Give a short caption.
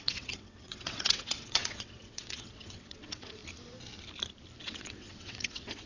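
A person chewing a mouthful of sandwich close to the microphone, with quiet, irregular mouth clicks.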